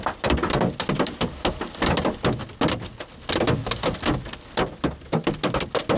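Hailstones striking the car, heard from inside the cabin: a dense, irregular clatter of sharp knocks, several a second.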